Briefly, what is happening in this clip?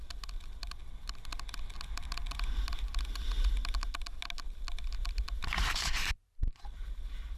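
Snowboard base and edges sliding and scraping over packed snow, with a steady low rumble of wind buffeting the microphone.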